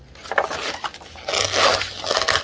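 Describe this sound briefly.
Paper pages of a cross-stitch pattern booklet being leafed through and rustled by hand, in about three rustles with a few small clicks.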